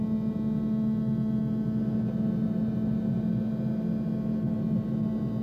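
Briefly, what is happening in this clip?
BART train heard from inside the car, running on the track: a steady electric drive hum with a strong low tone and a stack of higher whining tones over wheel-and-rail rumble. It gets gradually quieter as the train slows.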